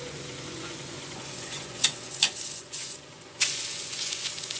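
Wheat-flour and rava dosa sizzling in oil on a hot tawa. A steel spatula scrapes and clicks against the pan a few times, about two seconds in and again shortly after, as it is worked under the dosa.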